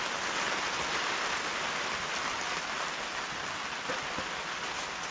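Steady rain falling, an even hiss of many drops, with a sharp tick near the end.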